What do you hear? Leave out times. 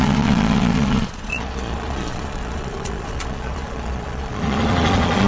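Heavy diesel truck engine heard from inside the cab, its pitch rising and falling over and over as the manual transmission is shifted through the gears, with frequent knocks and rattles.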